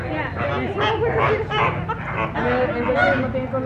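A flock of American flamingos honking, with many short calls overlapping one another.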